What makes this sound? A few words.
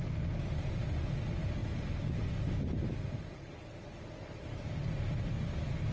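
car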